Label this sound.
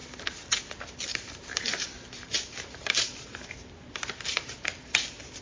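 paper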